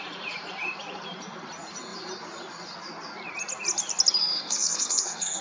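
Songbirds singing, several overlapping chirps and trills. In the second half come louder, quick high notes and down-sweeping whistles.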